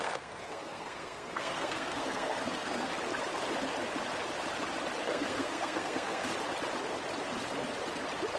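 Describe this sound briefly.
Fast taiga creek rushing over rocks, a steady loud rush of water.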